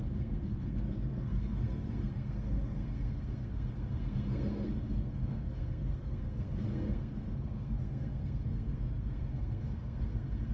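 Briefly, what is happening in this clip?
Steady low rumble of a car idling, heard from inside its cabin.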